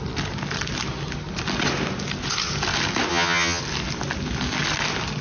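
White plastic parcel wrapping crinkling and tearing as it is pulled open by hand, with irregular crackles and a couple of sharper snaps about one and a half and three seconds in.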